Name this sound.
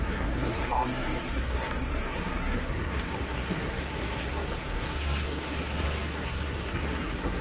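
wind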